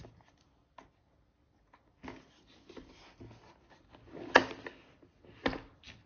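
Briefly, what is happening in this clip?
Packaging being opened and handled by hand: irregular crinkling, tearing and rustling with sharp clicks and taps, a few louder than the rest.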